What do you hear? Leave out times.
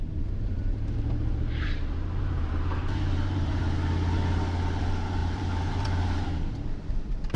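1997 Dodge Ram 1500's 5.2 Magnum V8 running steadily under way, heard from inside the cab with road noise.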